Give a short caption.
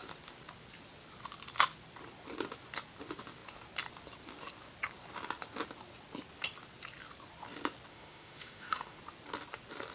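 A person biting and chewing a sugar-coated biscuit dipped in Nutella, close to the microphone: an irregular run of crisp crunches and clicks.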